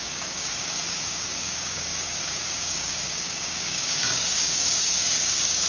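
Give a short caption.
Finely chopped onions dropped into hot oil in a pot, sizzling steadily as they fry.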